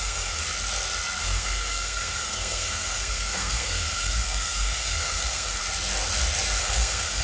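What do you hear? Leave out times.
Wahoo KICKR Core direct-drive smart trainer spinning under a pedalling rider together with the bike's chain drivetrain: a super quiet, steady hiss and whir with a faint steady whine, still as quiet as new after 200 hours of use.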